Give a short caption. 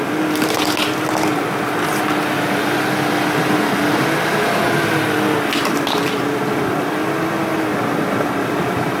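A Nikon CoolPix compact camera being crushed under a slowly rolling car tyre: about half a dozen sharp cracks and crunches of its plastic body and screen breaking.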